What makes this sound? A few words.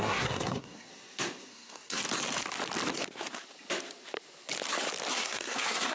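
plastic bag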